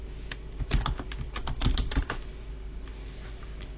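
Computer keyboard being typed on: a quick run of keystroke clicks about half a second to two seconds in, then it stops, over a faint low hum.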